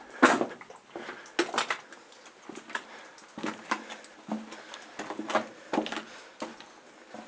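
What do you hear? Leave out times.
Footsteps crunching and scuffing on the rough, gritty rock floor of a lava tube cave, in an irregular walking rhythm.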